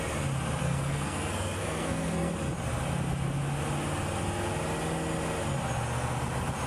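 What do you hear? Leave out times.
2005 Ford F-350's 6.0 Power Stroke V8 turbo-diesel running under load on a chassis dyno, its engine speed going up and down repeatedly.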